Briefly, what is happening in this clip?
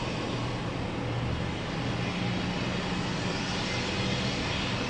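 Engine running steadily, a low, even drone with no hammer blows.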